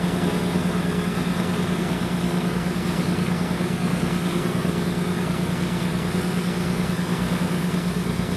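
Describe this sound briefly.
Engine idling steadily.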